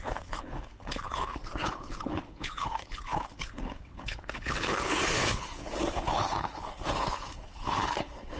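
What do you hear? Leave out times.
Bites into a block of freezer frost and crunchy chewing close to the microphone, a dense run of short crunches.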